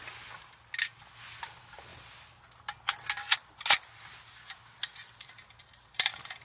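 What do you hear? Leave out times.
Irregular clinks, taps and knocks of small hard objects being handled.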